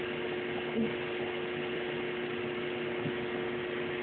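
Steady electrical hum with a faint hiss from the ultrasound machine, with one short faint sound about a second in.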